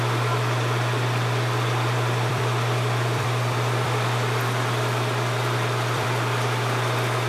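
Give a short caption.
Steady, loud electric-motor hum of pool equipment running, most likely the pool's circulation pump that powers the suction cleaner, with a steady hiss of moving water over it.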